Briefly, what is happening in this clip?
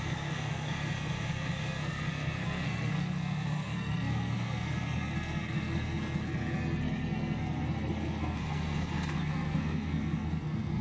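Ford 6.7L Power Stroke V8 turbo-diesel running at a steady idle just after starting, heard at the exhaust tip.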